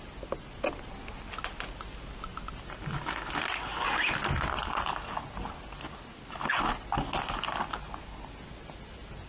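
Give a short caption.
A sewing-machine carrying case being unlatched and opened: scattered sharp clicks and knocks from the metal latches and the case.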